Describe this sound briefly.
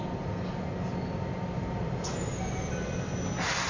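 Inside a stopped Keikyu New 1000 series commuter train: a steady low hum from the car.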